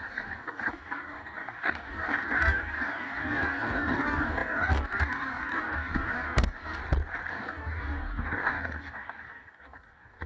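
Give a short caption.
Ocean whitewater rushing and splashing over a surfboard, heard close up from the board's nose.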